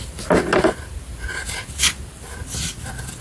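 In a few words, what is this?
rustling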